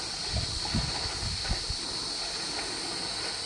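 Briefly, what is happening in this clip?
A steady, high-pitched insect drone over the sloshing and splashing of muddy water as elephants wade in a shallow water hole.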